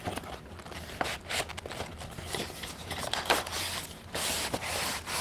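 A cardboard model-train box being handled and its inner tray slid out, with irregular scraping and rustling of cardboard and plastic. The sound is loudest in the last second and a half.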